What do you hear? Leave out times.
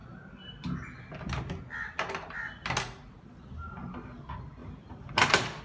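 A cat scratching and pawing at a closed door.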